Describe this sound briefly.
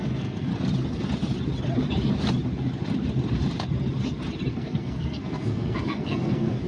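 Steady road and engine noise inside a moving van, with indistinct talk from passengers in the cabin.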